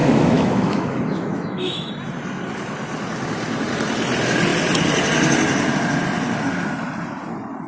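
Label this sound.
car horn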